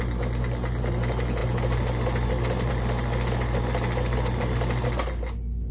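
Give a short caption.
Sears Kenmore 158.1802 sewing machine running steadily, stitching fabric on a stretch stitch.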